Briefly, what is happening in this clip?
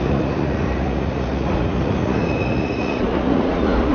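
New York City subway train (J line) entering an underground station: a steady rumble of steel wheels on the rails with a thin high wheel squeal.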